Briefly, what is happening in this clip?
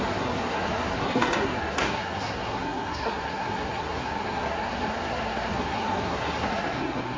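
Large crawler excavator running steadily with a constant hum.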